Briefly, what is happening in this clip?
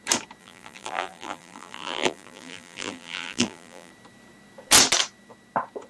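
Lego Technic rifle mechanism worked by hand: plastic parts clicking and sliding.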